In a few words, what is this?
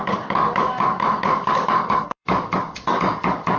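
knife chopping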